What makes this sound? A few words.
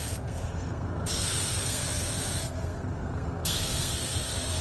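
airbrush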